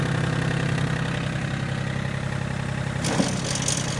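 A John Deere 770 compact tractor's three-cylinder diesel engine runs steadily at idle. About three seconds in there is a short knock, and a hiss joins the engine sound.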